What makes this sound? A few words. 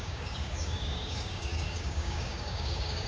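birds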